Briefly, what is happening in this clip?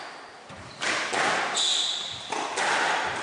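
Squash rally.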